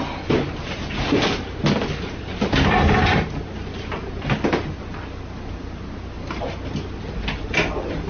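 Scattered light knocks and clicks with a louder clatter about three seconds in, like doors or things being handled in a small room.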